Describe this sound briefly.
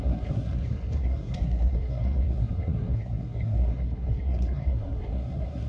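Steady low rumble of a car's engine and tyres heard from inside the cabin while driving on a rain-soaked road, with the hiss of tyres on wet tarmac.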